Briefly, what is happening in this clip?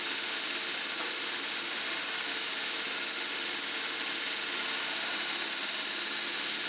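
Belt grinder running steadily with a high hiss as a steel graver blank is ground against the abrasive belt, throwing sparks.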